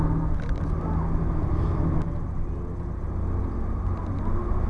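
Cummins ISC inline-six diesel of a Blue Bird CS transit bus running under way, heard from inside the bus as a steady low drone. A few light clicks and rattles sound over it.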